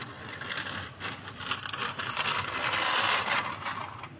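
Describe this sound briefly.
Plastic toy car pushed by hand over rough concrete, its wheels rolling and scraping in uneven bursts.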